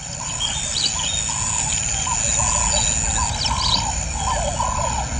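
A run of short animal calls, about two or three a second, each rising and falling in pitch, with scattered higher chirps over them.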